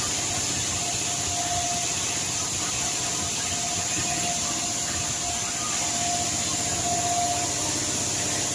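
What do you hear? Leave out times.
Sawmill saw running steadily while a red sengon log is fed through it and sawn lengthwise, with a faint wavering whine over the even machine noise.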